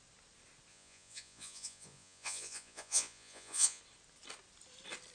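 A person bites into and chews a fresh cucumber slice, making crisp, crackly crunches. The crunching starts about one and a half seconds in, is loudest in the middle and thins out near the end.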